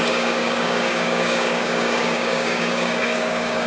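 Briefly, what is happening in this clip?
Steady mechanical hum with a few held tones, unchanging throughout.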